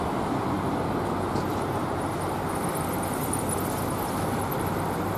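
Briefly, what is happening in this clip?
Steady outdoor road-traffic rumble, even throughout, with no distinct events.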